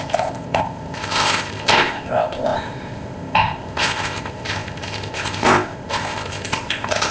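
Frozen strawberries dropped by the handful into a blender container, making a scattered series of sharp knocks and clicks. Kitchen containers are handled in between, with brief rustles.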